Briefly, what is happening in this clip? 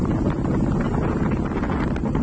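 Motorcycle engine running at a steady cruise while being ridden, with a fast, even pulsing.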